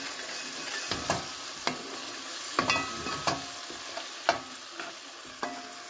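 A metal spoon stirring thick tomato sauce in an aluminium pot, scraping and knocking against the pot's side about six times, with a brief ring after each knock. Under it the sauce sizzles steadily.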